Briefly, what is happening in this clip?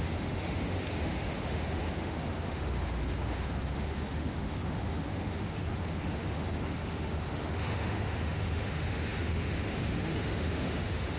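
Steady wash of small surf breaking on a sandy beach, with wind rumbling on the microphone.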